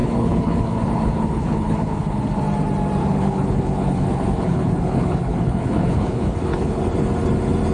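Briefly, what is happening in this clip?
Motorcycle engine running at a steady cruising speed.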